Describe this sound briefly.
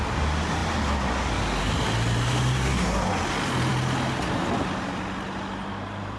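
A road vehicle passes close by.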